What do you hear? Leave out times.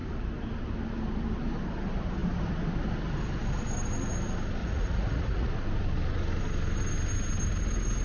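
Road traffic on a city street.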